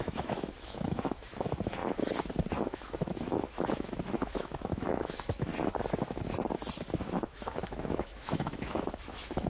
Walking in snow x
Walking in snow. Germany / Kiel / Winter 2022
field-recording, foot, footsteps, snow, walk, walking, winter